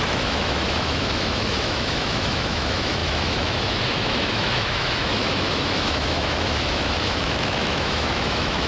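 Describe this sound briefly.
Loud, steady wind noise buffeting the camera's microphone from air rushing past in fast, low flight, with no engine sound.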